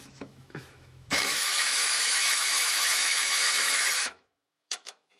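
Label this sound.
cordless ratchet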